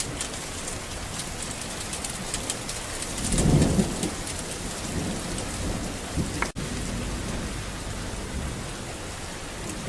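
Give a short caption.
Steady heavy rain hissing down, with rolls of thunder underneath.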